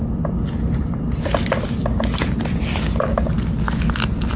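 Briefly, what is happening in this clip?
Clear plastic waterproofing bag crinkling and crackling in irregular bursts as it is handled and opened, over a steady low hum.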